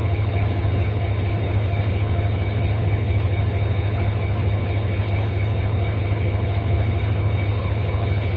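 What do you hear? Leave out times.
Train's diesel engine running steadily: a loud, even low hum with a faint steady whine above it.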